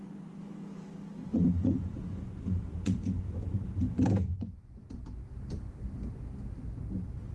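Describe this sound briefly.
Hand tools clinking and knocking against metal parts in an engine bay as parts are worked loose, a few sharp knocks standing out.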